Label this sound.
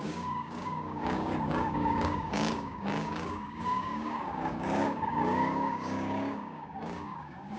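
drift car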